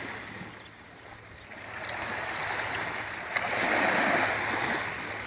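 Small waves lapping at the shoreline, the wash swelling and fading every couple of seconds.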